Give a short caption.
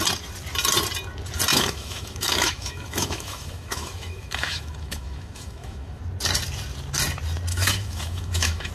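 Metal hoe blade chopping and scraping into dry, stony soil, drawing earth up around young corn plants.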